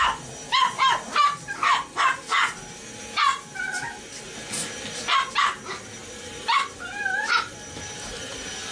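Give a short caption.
Small dog barking sharply in quick volleys at a running cordless stick vacuum, whose steady whine runs faintly underneath.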